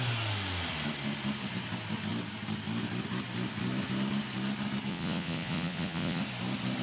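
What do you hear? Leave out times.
Fiat 850 Coupé Series 1 four-cylinder engine idling steadily.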